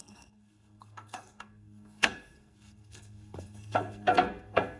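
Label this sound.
hammer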